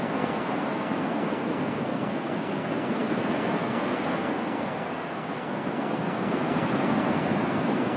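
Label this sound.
waves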